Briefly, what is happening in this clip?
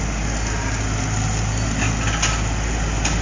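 Diesel engine of a 2013 Komatsu PC78-6 hydraulic excavator running steadily as the machine works, with a few sharp knocks along the way.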